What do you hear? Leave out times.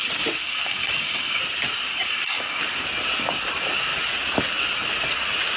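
Sparse, irregular clinks and taps of a spoon against a bowl as a spicy salad is mixed, over a steady background hum of crickets.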